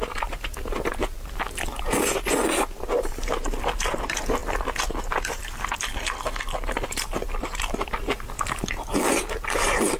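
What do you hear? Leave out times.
Close-miked eating of spicy noodles: wet chewing and slurping.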